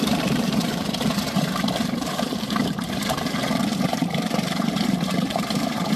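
Minn Kota Endura electric trolling motor running steadily, its propeller churning and splashing the water in a plastic trash can.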